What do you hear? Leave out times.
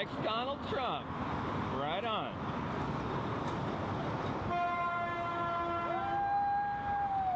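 Steady noise of road traffic passing.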